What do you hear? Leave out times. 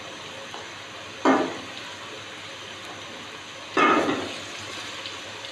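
Besan-battered eggplant slices deep-frying in hot oil, a steady bubbling sizzle.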